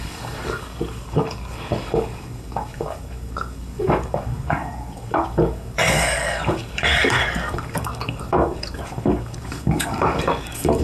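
Soju being sipped from small glass shot glasses at a table: scattered small clicks and mouth sounds, with a short breathy burst about five and a half seconds in and another a little later. Near the end, a metal ladle taps in the soup pot.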